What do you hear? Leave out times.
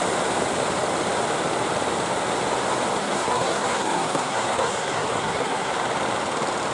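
Surf breaking steadily on the beach, a continuous wash of noise.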